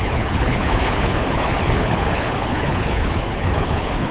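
Surf washing through the shallows, with wind buffeting the microphone in a steady low rumble.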